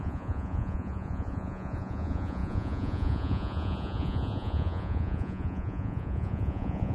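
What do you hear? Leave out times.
Steady road traffic on a busy multi-lane city street, with cars driving past.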